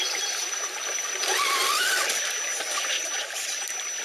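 Shallow stream running over stones. About one and a half seconds in comes a brief, louder rising whine with a splash, as the Axial SCX10 crawler's electric motor drives it through the water.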